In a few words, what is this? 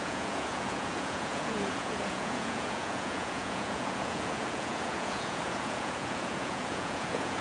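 hot spring water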